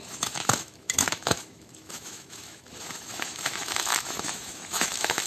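Plastic bubble wrap being cut with a utility knife and pulled apart by hand: irregular crinkling and crackling with sharp clicks, a few louder clicks in the first two seconds and denser crackling in the second half.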